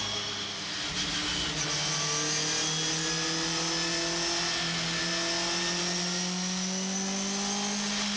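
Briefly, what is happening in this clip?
Racing pickup truck's engine heard from on board at full race pace, revs rising and falling through a run of corners.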